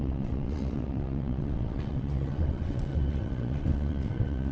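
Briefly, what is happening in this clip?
Suburban electric train running along the track, heard from inside: a steady low rumble with scattered clicks of wheels over the rails.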